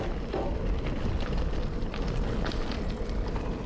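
Gravel bike being ridden: a steady low rumble of tyres and moving air, with many small clicks and rattles from the bike.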